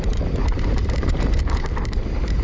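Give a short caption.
Mountain bike riding fast down a dirt trail: wind rushing over the microphone with a heavy low rumble, and tyres and frame rattling over rough ground in constant small clicks and knocks.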